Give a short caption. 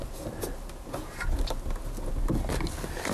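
Hands working a cable up through the roof headliner behind a lowered plastic overhead console.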